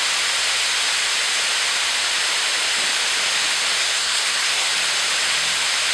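Water spraying from a large rain shower head: a steady, even hiss.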